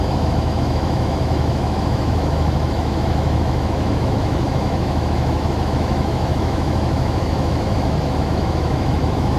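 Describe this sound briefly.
Single-engine piston propeller plane's engine and propeller running steadily, heard from inside the cockpit on a landing approach, with a steady drone throughout.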